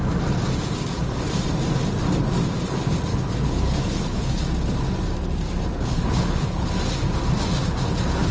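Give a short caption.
Blizzard wind blowing hard and without let-up, storm gusts of 120–130 km/h, with a heavy low rumble of wind buffeting the microphone.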